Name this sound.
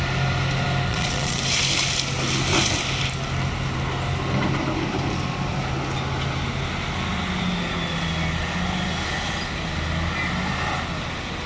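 construction machinery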